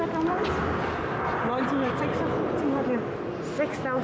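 Indistinct voices talking quietly, with no other distinct sound.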